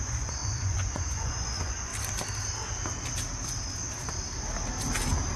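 A steady, high-pitched chorus of crickets chirring, over a low rumble, with a few light taps and clicks.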